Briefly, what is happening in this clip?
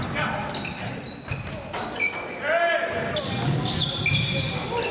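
Live basketball game sounds echoing in a large gym: a ball bouncing on the hardwood floor and players' footsteps, with voices calling out.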